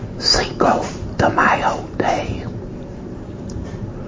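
A man whispering a few short phrases in the first two and a half seconds, then only quiet room tone.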